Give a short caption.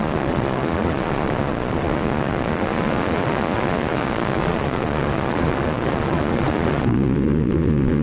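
Ocean surf crashing and rushing in a steady wash of water noise.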